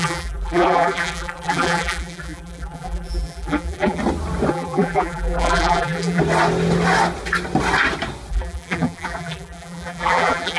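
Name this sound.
goose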